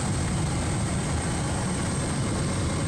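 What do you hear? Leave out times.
A small aircraft's engine noise heard inside the cockpit in flight.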